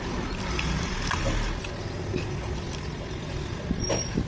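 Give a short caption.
A metal spoon stirring and slapping thick wet red clay slurry in a plastic tray: a quick run of sticky, wet clicks.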